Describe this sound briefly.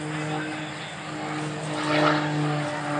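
Propeller aerobatic plane flying overhead.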